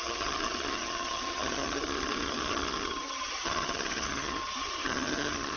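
Electric hand mixer running, its beaters whipping egg whites with cream of tartar into meringue. The motor whine rises in pitch right at the start, then holds steady.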